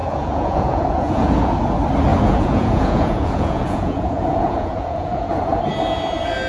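Heard from inside the car: an SMRT C151A metro train running, a steady rumble of wheels and car noise that swells a little midway. About five and a half seconds in, a set of thin, high whining tones joins the rumble.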